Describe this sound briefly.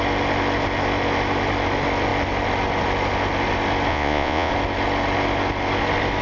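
A go-kart's small single-cylinder engine running loud and steady at a constant speed, with no revving up or down.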